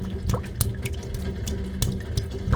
Muzej norosti, Museum des Wahnsinns, courtyard, Trate, Slovenia - rain, inside of the temporary fontain